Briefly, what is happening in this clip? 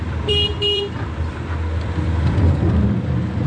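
Skid steer loader's diesel engine running as it works in the yard, with knocks and clanks throughout.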